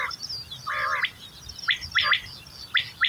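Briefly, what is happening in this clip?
Common quail calling: short calls repeated in quick groups, over and over, with a fainter high twittering behind them and two sharp clicks along the way.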